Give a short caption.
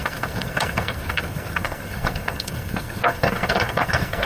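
Small metal parts of a motorcycle fuel tap clicking and tinking as it is taken apart by hand and worked with a spanner while clamped in a bench vise: a run of sharp separate metallic clicks.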